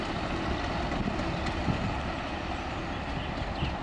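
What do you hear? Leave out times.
BR Class 37 diesel locomotive running past at the rear of a train and drawing away, its English Electric diesel engine and wheels on the rails mixed together.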